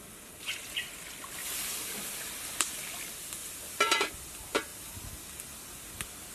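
Water poured from a plastic dipper into an aluminium cooking pot, then the pot's metal lid set on with a ringing clank about four seconds in and a knock just after.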